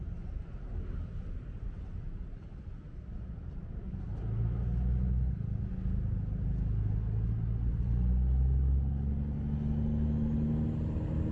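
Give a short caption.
Road traffic on a bridge.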